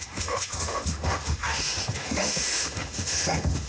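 A large dog panting hard with excitement, with short taps and thuds of its paws on the floor as it moves about.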